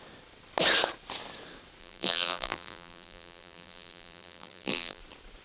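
A person coughing four times in short, separate coughs, a second or more apart; the first two are the loudest.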